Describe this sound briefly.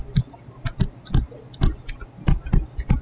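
A stylus tapping and clicking on a tablet screen while writing by hand.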